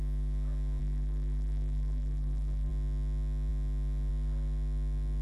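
Steady electrical mains hum: a loud, unchanging low drone with a ladder of evenly spaced higher tones above it.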